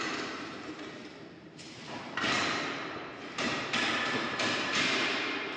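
Irregular metal bangs and clatter as steel support legs are knocked into place under a perforated steel grain bin floor. Each hit rings on inside the corrugated steel bin.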